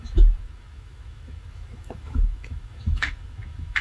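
Kittens play-fighting on a rug: quiet, scattered soft thumps of paws and bodies landing, with a couple of sharp clicks near the end.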